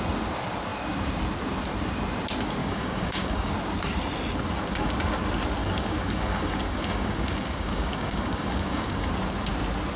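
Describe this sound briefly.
Twigs and small branches burning in a wood stove's firebox: a steady low rush of the fire with scattered crackles. A few sharp pops stand out.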